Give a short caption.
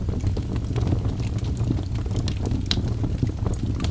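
Wood logs burning in a fireplace: irregular crackles and pops over a low, steady rumble of the flames.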